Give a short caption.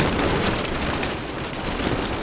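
Wind gusting hard against the microphone: a loud rushing rumble that swells and fades.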